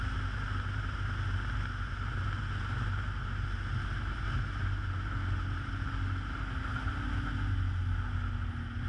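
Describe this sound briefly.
Wind buffeting the camera microphone at high speed on a long zip wire, with the trolley's pulleys running along the steel cable.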